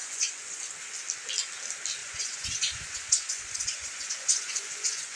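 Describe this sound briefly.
Steady light rain falling on wet tiles and walls.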